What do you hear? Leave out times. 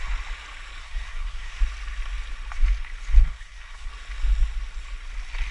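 Mountain bike ridden through deep mud and puddles: tyres squelching and splashing and the bike rattling over the ruts, with low wind buffeting on the helmet-camera microphone.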